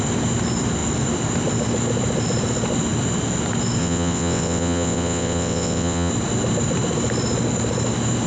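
Night chorus of crickets: a steady high-pitched trill with short chirps repeating over it about once a second, and a lower pulsing trill that comes and goes in the middle.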